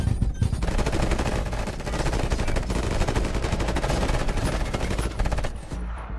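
Sustained automatic fire from several M4-style assault rifles firing together, a dense unbroken run of shots that stops a little before five and a half seconds in.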